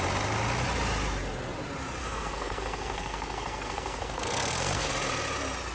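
Used truck diesel engine running on a test stand through an open exhaust hose, with a steady low drone. It revs up briefly in the first second and again about four and a half seconds in.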